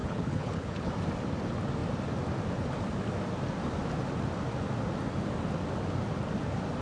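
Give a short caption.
Rushing river water: a dam spillway pouring over a weir and fast, shallow rapids churning around waders' legs, an even, unbroken rush.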